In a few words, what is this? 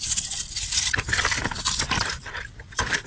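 toothbrush scrubbing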